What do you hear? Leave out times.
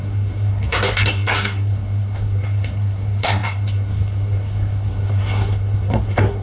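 Kitchen clatter: pizza pans, a wooden cutting board and utensils knocking on a stainless-steel counter in scattered sharp knocks, over a steady low hum.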